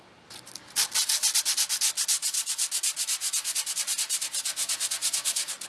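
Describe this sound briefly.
Steel chisel scraping old dried glue off the oak bookcase's loosened joints in quick repeated strokes, cleaning them for re-gluing.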